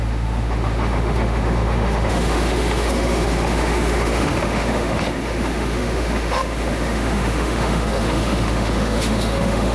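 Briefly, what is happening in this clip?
Komatsu D20P bulldozer's diesel engine running steadily, with a few sharp knocks or clanks at irregular moments.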